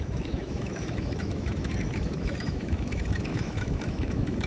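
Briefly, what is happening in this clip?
Riding a folding bike along a village road: steady low wind noise on the microphone and tyre noise, with frequent small rattling clicks from the bike.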